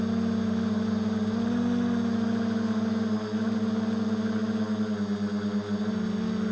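Multirotor drone's motors and propellers buzzing steadily in flight, the pitch wavering slightly as it manoeuvres.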